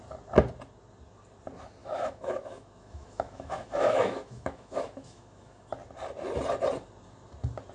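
A large kitchen knife slicing through a folded stack of fresh noodle dough on a cutting board. There are rasping strokes as the blade draws through the dough, and sharp knocks of the blade on the board, the loudest about half a second in.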